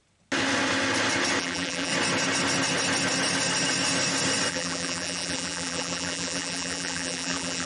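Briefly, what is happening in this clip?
Metal lathe running and facing a large metal disc held in a four-jaw chuck: a loud, steady machine sound of the spindle drive with the tool cutting.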